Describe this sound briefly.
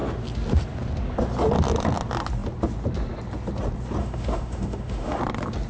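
Hands putting the spare tire tools back into their holder under the truck's rear seat.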